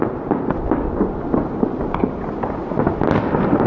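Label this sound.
fireworks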